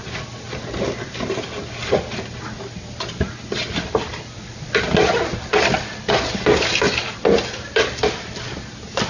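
A cardboard carton being pawed, jumped on and knocked about on a tile floor by a playing kitten: light scratching and rustling at first, then, about four and a half seconds in, a quick run of sharp knocks and scrapes as the box is bumped and shoved across the tiles.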